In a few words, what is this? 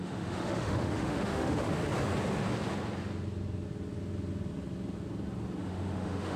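ocean waves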